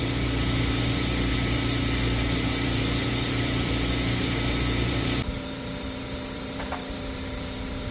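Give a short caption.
Steady machinery drone from the equipment bay of a truck-mounted laser weapon, with a constant hum over a rushing noise.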